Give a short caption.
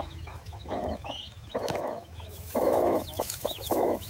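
Broody hen clucking in short repeated calls while her newly hatched chicks peep in quick, high, falling chirps.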